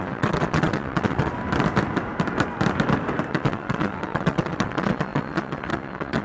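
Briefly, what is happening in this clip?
Fireworks display.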